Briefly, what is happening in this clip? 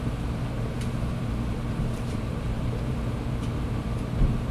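Room tone: a steady low hum with faint background noise, and a few soft knocks.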